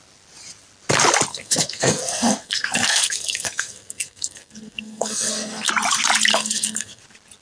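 Hands splashing and rinsing in shallow lake water, with drips, starting about a second in.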